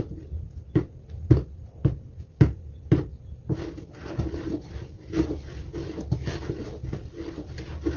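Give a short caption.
Wooden spoon knocking and scraping against a nonstick pan while stirring a thickening, bubbling biko mixture of coconut milk and brown sugar.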